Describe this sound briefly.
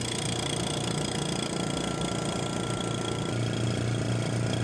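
Lab machinery running with a steady mechanical hum, in spliced stretches that step up and down in level.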